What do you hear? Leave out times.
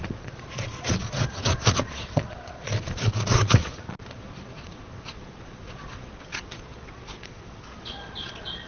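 Kitchen knife cutting and paring the skin off a pineapple on a wooden chopping block: a run of sharp cuts and rasping slicing strokes, the first with a short ringing knock.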